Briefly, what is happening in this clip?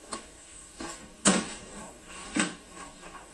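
Crunching while chewing a bite of firm green Indian mango: a handful of sharp, crisp crunches at uneven spacing.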